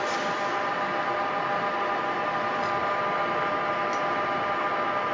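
Steady background hiss with a few faint steady tones running through it and a few faint ticks scattered across it; no distinct sound event.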